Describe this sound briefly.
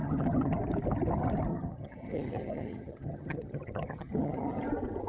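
Scuba diver breathing through a regulator underwater.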